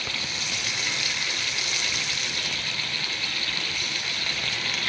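Chicken and okra curry sizzling gently in a wok: a steady, soft hiss.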